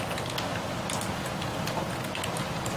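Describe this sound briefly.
Computer keyboard keystrokes as a password is typed.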